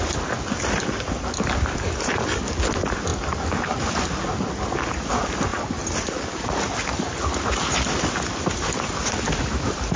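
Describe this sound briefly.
A dog panting, with rustling through tall grass and footsteps.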